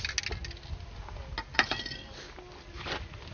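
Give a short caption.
Scattered light metallic clicks and taps as a copper-coated head gasket is handled and set onto the block deck of a Caterpillar 3508 V8 engine, over a low steady rumble.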